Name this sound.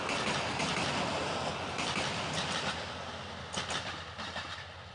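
passenger train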